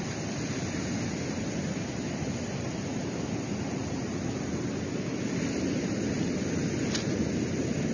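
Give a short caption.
Sea surf breaking and washing up a pebble beach, a steady rushing noise.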